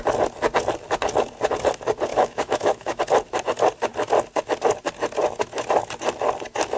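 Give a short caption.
Plastic Spirograph gear wheel driven around the inside of a toothed ring by a pen on paper.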